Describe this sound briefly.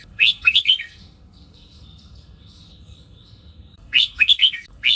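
Red-whiskered bulbul singing.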